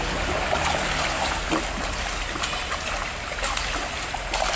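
A hooked freshwater pomfret (bawal) thrashing at the surface of a fishpond as it is played on a rod, with a steady wash of churned water and irregular sharp splashes.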